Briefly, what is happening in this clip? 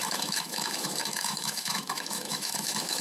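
Soil and water being stirred together in a glass, mixing a soil sample for a home pH test.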